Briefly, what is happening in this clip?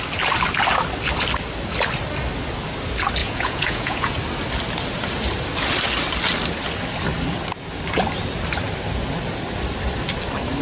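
Water splashing and sloshing in short, irregular bursts over a steady low rumble, with a constant high whine underneath.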